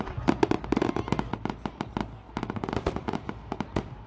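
Fireworks display: aerial shells bursting in a dense barrage of sharp bangs and crackles, several a second.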